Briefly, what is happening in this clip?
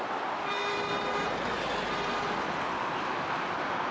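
HXD1D electric locomotive hauling a train of 25K passenger coaches, approaching and passing.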